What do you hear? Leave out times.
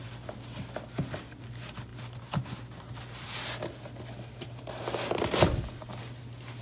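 Soft knocks and leather rubbing as feet shift in a new pair of Dan Post lizard-skin cowboy boots on carpet.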